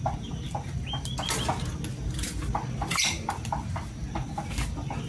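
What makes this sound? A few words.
lovebird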